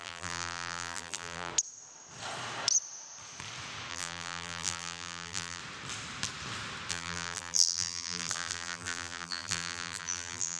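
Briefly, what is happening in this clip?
Basketball bouncing on a hardwood gym floor, with sneakers squeaking in short high chirps as the players cut and stop.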